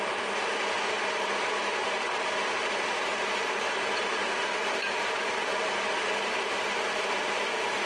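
A steady, even rushing noise, like a running fan, with a sharp click about four and a half seconds in.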